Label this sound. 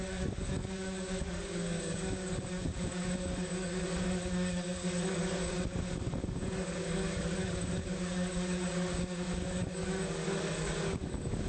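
quadcopter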